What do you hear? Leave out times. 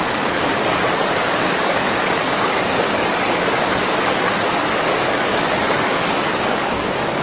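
Steady rushing of a shallow creek running over boulders.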